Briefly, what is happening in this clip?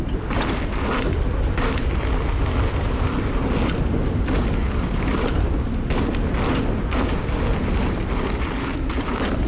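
Mountain bike descending a dirt trail at speed: heavy wind rumble on the action camera's microphone over knobby tyres rolling on dirt, with scattered clicks and rattles from the bike over bumps.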